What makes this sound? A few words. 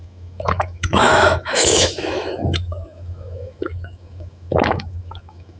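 breathing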